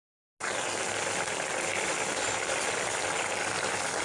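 A thick mustard-green stem curry bubbling steadily at a boil in a wok, a steady crackle that starts suddenly about half a second in.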